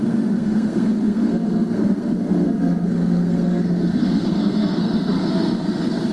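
Toy train running on its track: a steady, rough rumble of motor and wheels, with a faint higher hiss joining about four seconds in.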